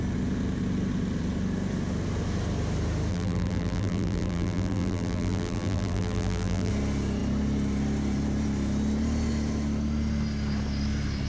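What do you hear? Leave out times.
Kawasaki KVF 750 Brute Force ATV's V-twin engine running under way on a dirt trail, its pitch rising and falling with the throttle.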